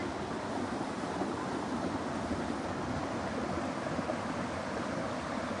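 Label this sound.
stream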